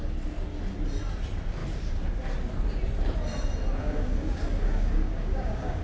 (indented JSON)
{
  "title": "Reszel, Poland, street ambience",
  "date": "2014-08-12 13:15:00",
  "description": "little street just before The Gothic St Peter's Church",
  "latitude": "54.05",
  "longitude": "21.15",
  "altitude": "119",
  "timezone": "Europe/Warsaw"
}